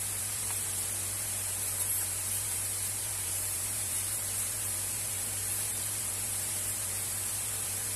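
Steady low electrical hum with a constant high hiss underneath, with a couple of faint taps from handling the selfie stick about a half and one and a half seconds in.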